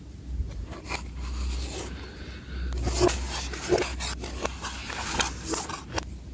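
Cardboard packaging of an Apple Watch Series 6 being handled in cotton-gloved hands: paper and card rubbing and sliding against each other, with scattered small clicks and one sharp tap about three seconds in, over a low steady hum.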